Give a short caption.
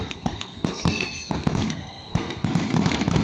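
Aerial fireworks shells bursting into crackling stars: dense runs of sharp crackles and pops over a low rumble.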